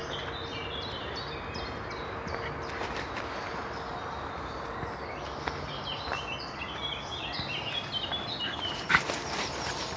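Woodland birdsong: quick runs of short high notes near the start and again from about five and a half seconds in, over the steady rustle of footsteps on a dirt path. A single sharp knock about eight and a half seconds in is the loudest sound.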